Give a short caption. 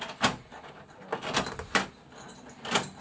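The freshly repaired latch of a metal entrance-door lock clicking and knocking as the door is swung to and from the frame and its lever handle is worked: about a dozen sharp metallic clicks at irregular intervals, several in quick pairs. This tests whether the latch bolt now catches and the door shuts properly.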